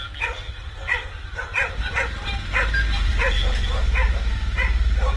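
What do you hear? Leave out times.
Dogs barking over and over in quick succession.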